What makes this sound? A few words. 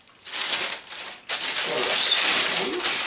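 plastic bag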